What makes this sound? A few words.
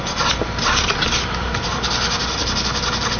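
sandpaper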